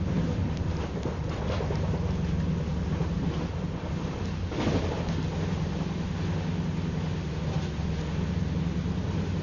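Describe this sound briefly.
Jan Shatabdi Express passenger train running at speed, heard at an open coach door: a loud rush of wind and wheel-on-rail noise over a steady low rumble.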